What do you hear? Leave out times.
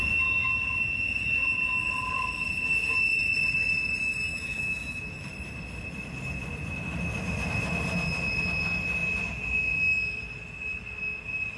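Intermodal freight cars carrying trailers and containers rolling past: a heavy rumble of wheels on rail.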